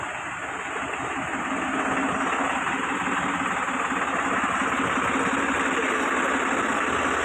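Tractor engine running steadily, growing gradually louder.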